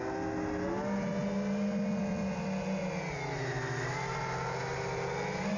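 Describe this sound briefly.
FPV quadcopter's brushless motors whining, the pitch rising and falling with the throttle.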